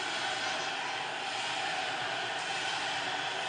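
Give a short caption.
A loud, steady din of a big crowd with sustained droning tones in it, played back over a sound system as stadium atmosphere.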